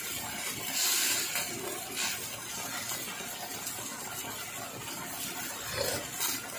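Fish in tomato sauce simmering in a stainless steel pan: a faint steady hiss and sizzle with occasional pops, and a louder hissing spatter about half a second in.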